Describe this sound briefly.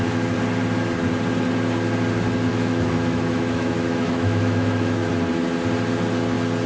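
Outboard motor of a small open boat running steadily under way, an even engine note over a constant hiss of rushing water and wind.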